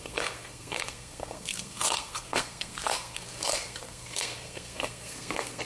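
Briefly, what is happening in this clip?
Close-miked chewing of crispy baked pork belly skin.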